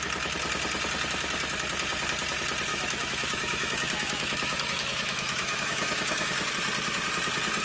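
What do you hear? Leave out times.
Petrol tamping rammer (jumping-jack compactor) running and pounding dirt fill, its small engine driving a rapid, steady machine-gun-like hammering of the foot on the ground.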